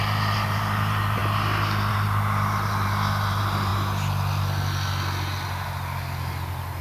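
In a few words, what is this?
engine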